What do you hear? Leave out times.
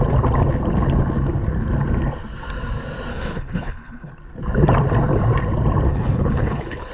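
Scuba diver breathing through a regulator underwater.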